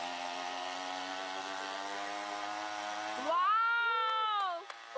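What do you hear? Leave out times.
A monowheel's engine running.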